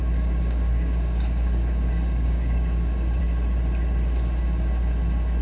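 Steady low electrical hum of a spinning ceiling fan's motor, with a few faint clinks of a metal fork against a plate, the first about half a second in.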